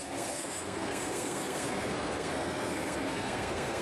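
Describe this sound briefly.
Freight train rolling past close by: a steady rumble and rattle of wagon wheels on the rails.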